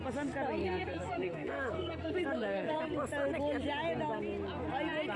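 Women chatting close up, with several voices overlapping throughout.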